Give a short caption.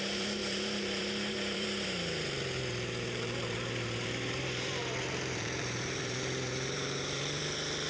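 John Deere 4455 tractor's six-cylinder diesel at full throttle, pulling a weight-transfer sled.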